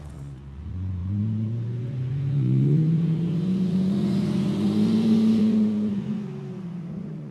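Orange supercar driving across a parking lot, its engine revving and climbing in pitch as it accelerates, then easing off near the end.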